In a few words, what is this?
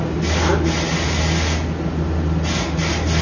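machine hum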